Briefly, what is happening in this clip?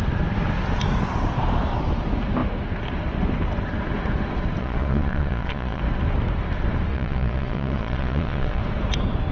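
Steady low rumble with wind buffeting the microphone, with a few faint ticks.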